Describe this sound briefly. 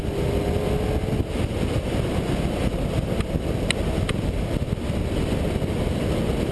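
BMW K1600 GT inline-six engine accelerating through the gears under a rider, its pitch rising in several sweeps, each cut short by a shift.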